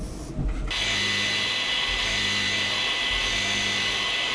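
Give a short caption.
Tornos GT 32 Swiss-type CNC lathe machining a brass part. It starts with mixed cutting noise and scattered clicks.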